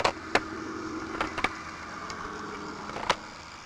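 H0-scale model train running past close by: a steady running rumble with a motor hum that fades after the two F45 locomotives go by, and a few sharp, uneven clicks of wheels crossing the sectional track's rail joints.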